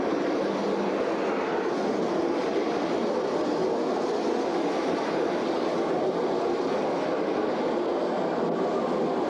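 Steady rushing, rumbling noise of a flume-ride boat moving through its water channel in the dark. It starts suddenly and holds at an even level.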